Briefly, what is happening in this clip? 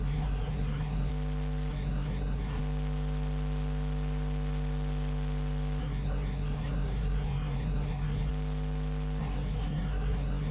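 Steady electrical mains hum: a low buzz with a ladder of fixed tones above it, over a constant hiss. It does not change as the narrowboat passes.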